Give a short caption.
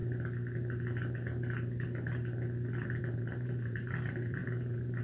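A steady low hum with fainter overtones, and a fluttering higher tone above it.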